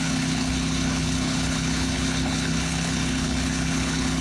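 Small engine of a hydraulic rescue-tool power unit running at a steady speed, a constant drone that feeds the cutter through its hoses.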